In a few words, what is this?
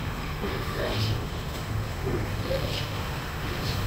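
cat eating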